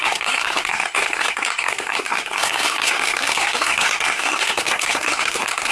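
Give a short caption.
Audience applauding: many hands clapping in a dense, steady patter that keeps up without a break.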